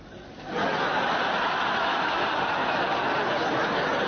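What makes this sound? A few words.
audience laughter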